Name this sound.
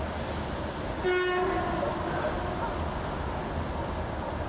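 train horn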